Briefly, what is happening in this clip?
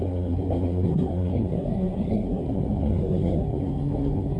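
A diesel railcar running along the line, heard from inside the cabin.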